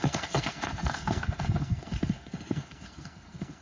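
Hoofbeats of horses running off across soft, muddy ground: a quick run of thuds that fades after about two seconds as they move away.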